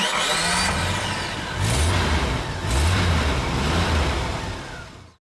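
A vehicle engine starting, revved twice in quick surges, then fading out.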